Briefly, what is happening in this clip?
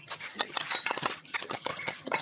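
Steel bricklaying trowels tapping and scraping on clay bricks and wet mortar as bricks are bedded and knocked level: a busy, uneven run of short clinks and knocks.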